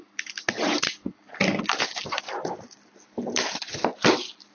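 Cellophane shrink wrap crackling and tearing as it is stripped off a sealed box of trading cards, in a run of uneven crinkly bursts, the loudest near the end.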